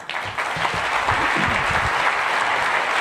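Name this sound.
audience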